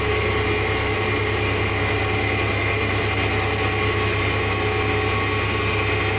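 D-bit cutter grinder running, its motor and spinning grinding wheel giving a steady hum with a few faint whining tones.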